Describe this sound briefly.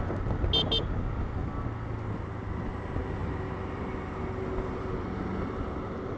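TVS Raider 125 motorcycle being ridden, its engine running steadily under road and wind noise.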